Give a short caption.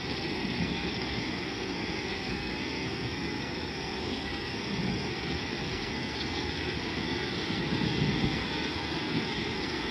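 Steady outdoor riverside ambience: a low, even rumble with faint high, fast-repeating chirps coming and going over it.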